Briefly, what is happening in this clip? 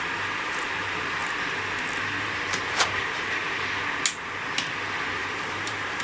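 Plastic clips of a laptop display bezel clicking into place as it is pressed around the lid, a handful of sharp clicks spread out over a steady background hiss.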